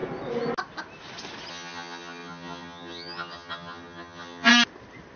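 Chickens clucking, with a few high chirps in the middle and one short, loud squawk about four and a half seconds in.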